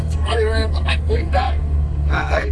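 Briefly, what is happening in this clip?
Car engine droning steadily, heard from inside the cabin while driving, with a man's voice exclaiming over it.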